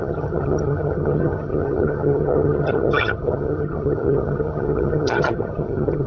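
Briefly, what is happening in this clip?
Muffled, steady underwater rumble and hiss, picked up by a submerged camera. A few sharp clicks and knocks stand out.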